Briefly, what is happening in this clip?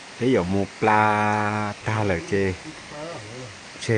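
A man's voice speaking in short phrases, with a steady background hiss between them.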